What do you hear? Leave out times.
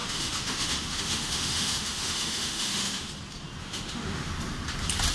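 Heavy storm downpour with gusting wind.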